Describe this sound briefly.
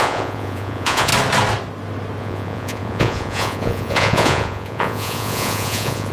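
Kitchen containers being handled as spices are got ready: a few sharp knocks and short clinking clatters.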